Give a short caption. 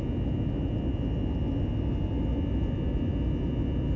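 An Airbus A321-200's twin jet engines at takeoff thrust during the takeoff roll, heard from inside the cabin: a loud steady roar with a thin high whine over it.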